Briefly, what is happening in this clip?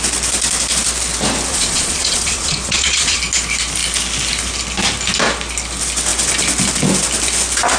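Rapid light clicking and rattling from kittens playing with small toys on a play mat, in two long runs with a few sharper knocks between.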